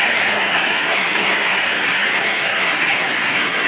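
Large audience applauding: dense, steady clapping that holds at an even level throughout.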